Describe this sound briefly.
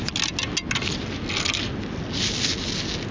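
Sand being shaken through the perforated basket of a beach sand scoop: a quick run of sharp rattling clicks from grit and debris in the basket.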